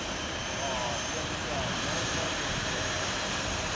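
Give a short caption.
ATR-72 turboprop engine starting up.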